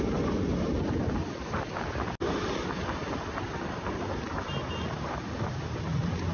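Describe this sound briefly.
Motorcycle engine running on the move, its pitch rising and falling as it speeds up and slows.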